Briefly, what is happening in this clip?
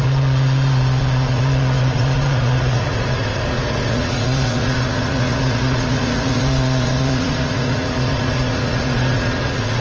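Triumph Tiger 660's inline three-cylinder engine through its standard exhaust, running under way at steady revs with wind and road noise.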